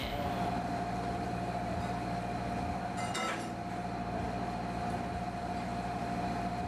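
Commercial gas wok stove running with a steady drone and a thin, steady whine, with a short metallic clink about three seconds in.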